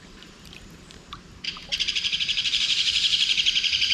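Kingfishers chirping in a rapid, steady chatter of high notes that starts about two seconds in and grows louder.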